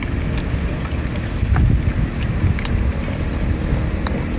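Hands peeling the shell off a cooked large prawn: scattered sharp clicks and crackles of shell, over a steady low rumble.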